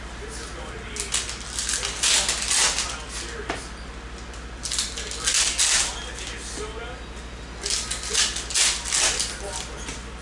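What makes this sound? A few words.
card pack wrapper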